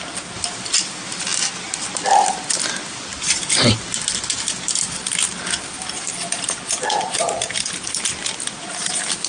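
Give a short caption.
Hard plastic parts of a Transformers Bumblebee action figure clicking and ticking faintly as its arms and car panels are moved by hand during transformation.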